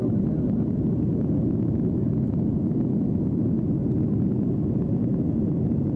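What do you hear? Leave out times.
Steady low rumble of a Boeing 757-200's engines and rushing air, heard inside the passenger cabin during the climb after takeoff.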